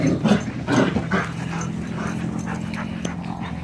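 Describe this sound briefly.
Dogs chasing each other in play on grass.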